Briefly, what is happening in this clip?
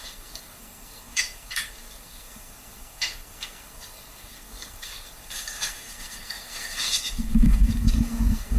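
Sparse light metallic clicks and scrapes of a socket wrench being fitted to and turned on the fuel rail hold-down bolts, tightening them to 89 inch-pounds.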